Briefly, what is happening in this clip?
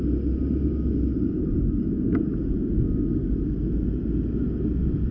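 Steady low rumble of wind buffeting a helmet-mounted camera's microphone.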